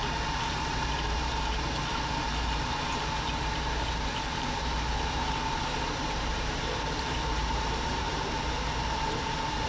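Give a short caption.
An engine idling: a steady, unchanging hum with a constant faint whine over it.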